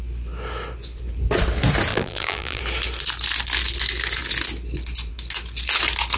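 Foil-lined trading card booster pack being crinkled and torn open by hand, crackling plastic wrapper. The crinkling starts about one and a half seconds in and is loudest near the end, as the wrapper rips open.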